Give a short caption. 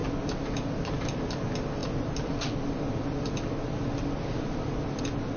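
Light, irregular clicks from working a computer's mouse and keyboard.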